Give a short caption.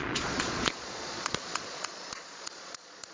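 Kitchen knife slicing an onion on a wooden cutting board.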